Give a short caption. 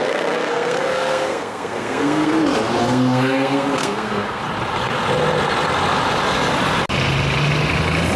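Sports car engines accelerating hard past, one after another, their revs climbing and dropping repeatedly as they shift up through the gears.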